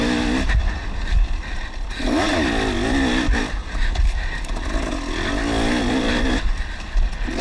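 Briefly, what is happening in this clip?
Enduro dirt bike's engine revving up and down over and over as it is ridden hard, with the bike rattling.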